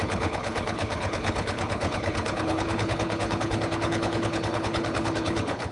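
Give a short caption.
Electric domestic sewing machine stitching a seam: a few separate stitch clicks.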